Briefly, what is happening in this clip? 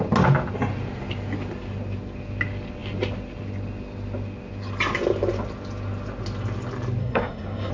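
Star San sanitizer being run out of a beer line through a picnic tap into a plastic jug under 14 psi: liquid spurting and dripping.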